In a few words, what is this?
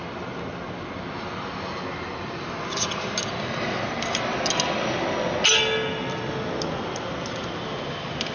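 machinery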